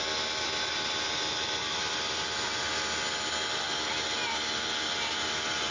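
Pressure washer running steadily, its motor and pump whining, while the gun sprays a hissing jet of water onto a motorcycle.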